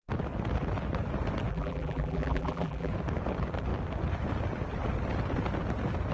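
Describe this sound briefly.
A Lamborghini Aventador's V12 revs up and down several times.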